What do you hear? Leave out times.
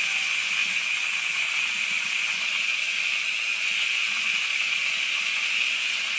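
Water running steadily down a small plastic pocket sluice and pouring into a plastic bucket below, a constant even hiss of flowing water as pay dirt is washed through the riffles.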